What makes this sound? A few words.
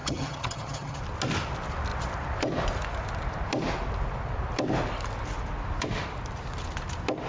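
knife chopping wood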